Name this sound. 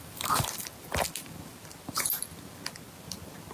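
clicks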